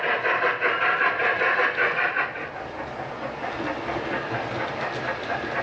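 Model Flying Scotsman steam locomotive's DCC sound decoder playing rapid, even exhaust chuffs through its on-board speakers, with the wheels running on the track. About two and a half seconds in, the sound drops to a quieter, steadier rumble and hiss.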